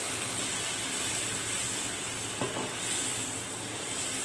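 Hot chickpea masala sizzling in a nonstick kadai as water is poured in and stirred with a spatula; a steady hiss that eases slightly toward the end.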